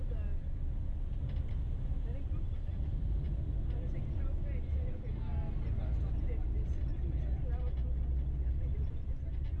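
Steady low engine and road rumble of a moving coach heard from inside its cabin, with faint indistinct voices of passengers talking.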